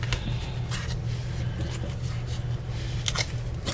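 Paper-craft handling sounds: scattered light clicks and rustles of cardstock as foam adhesive squares are peeled from their backing and pressed onto a paper tag, with a couple of sharper clicks near the end. A low steady hum runs underneath.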